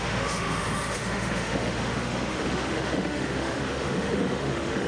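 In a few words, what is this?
steam roller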